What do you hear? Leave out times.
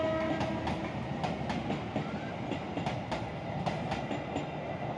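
Diesel-electric locomotive under full power, pulling a passenger train away up a rising grade.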